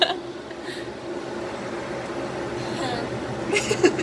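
Steady low mechanical hum, with brief voices a little before the end.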